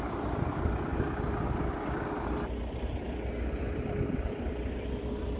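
A motor vehicle's engine idling: a steady hum over a low rumble, with the brighter noise dropping away about two and a half seconds in.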